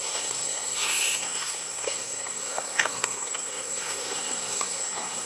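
Steady high-pitched insect drone over a light hiss of forest ambience, with a few faint scattered clicks and rustles.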